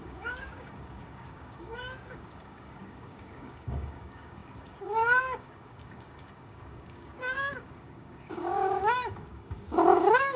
Sound effects > Animals
You can hear a Norwegian Forest Cat making her way home through the garden. She pauses to greet the garden with a soft meow, gives her fur a good shake, and meows once more.
animal, animals, cat, creature, greeting, growl, hello, meow, moan, outdoor, pet, purr